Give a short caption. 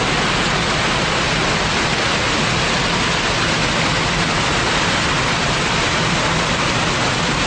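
A loud, steady rushing noise with no distinct events.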